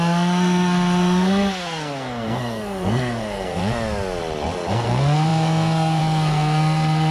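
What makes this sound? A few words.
chainsaw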